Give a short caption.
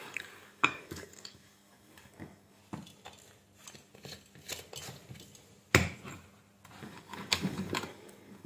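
Small tools and parts being handled on a workbench.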